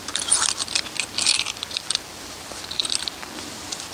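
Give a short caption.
Large Victorinox knife blade being stroked across a water-wetted Opinel natural whetstone.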